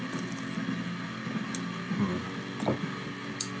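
A low steady hum with a few faint, sharp clicks spread through the pause, from an aluminium beer can and a glass being handled as the can is picked up to pour.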